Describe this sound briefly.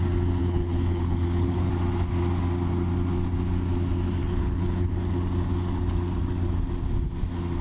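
Fendt 820 tractor's six-cylinder diesel engine running under load as it pulls a reversible plough through the ground.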